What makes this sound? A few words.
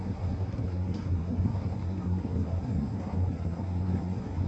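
room hum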